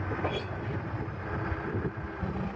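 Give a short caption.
John Deere 310G backhoe loader's four-cylinder diesel engine running while the front loader arm and bucket are worked by the hydraulics.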